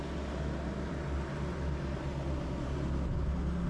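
Boat engine running steadily at low revs, a low drone, with wind and sea noise around it.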